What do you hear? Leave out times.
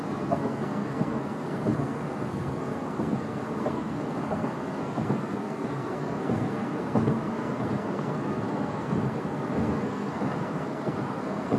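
Steady road and wind noise heard inside a car's cabin as it drives at speed, with uneven rises and falls.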